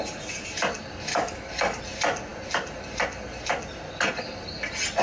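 Kitchen knife chopping food on a cutting board: a steady run of sharp, even strokes, about two a second.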